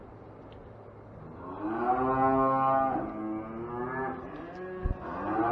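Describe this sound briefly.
Cattle mooing in a livestock barn.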